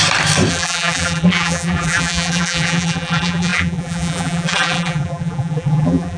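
A fine-tipped pen writing on a paper sticker in a planner: short scratchy strokes and light ticks as the letters are formed, over a low steady hum.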